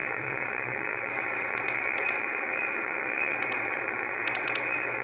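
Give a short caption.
Reuter RDR54 digital receiver playing narrow-filtered band noise, a steady hiss, as it is tuned up through the 20-metre amateur band in upper sideband.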